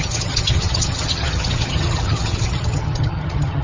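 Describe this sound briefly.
Misting heads of a plant-propagation misting system spraying water, a steady fine hiss with water trickling and dripping.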